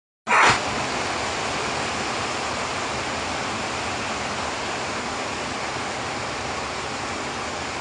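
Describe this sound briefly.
Heavy rain pouring down steadily, a dense hiss of rain falling on the road and vegetation.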